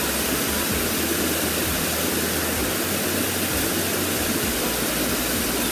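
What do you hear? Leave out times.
Waterfall cascading over rocks into a pool: a steady, unbroken rushing of water.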